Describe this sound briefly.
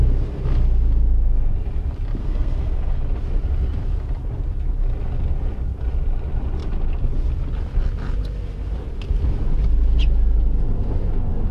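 Low rumble of a car's engine and tyres heard from inside the moving car, with a few scattered knocks and rattles.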